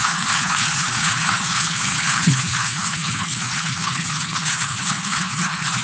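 Audience applauding steadily, with a single short thump about two and a half seconds in.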